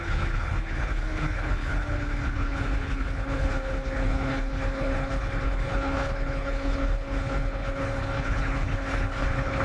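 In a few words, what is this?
motorcycle engine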